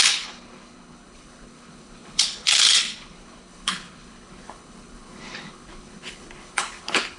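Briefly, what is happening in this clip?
Metallic clinks and rattles of a ratchet wrench on the belt tensioner as a serpentine belt is worked onto the pulleys of a GT350 Voodoo engine.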